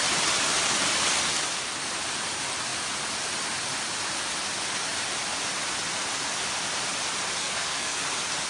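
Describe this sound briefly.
Small waterfalls splashing over rocks into a pool.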